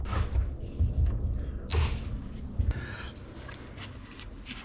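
One-handed bar clamp being fitted and ratcheted onto a wooden door frame on a wooden workbench: a few low knocks and a sharp clack about two seconds in, then quieter small clicks of handling.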